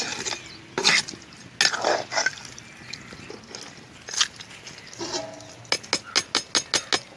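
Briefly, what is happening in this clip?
Steel slotted ladle stirring chicken curry in an iron kadai, with scattered scrapes and clinks against the pan.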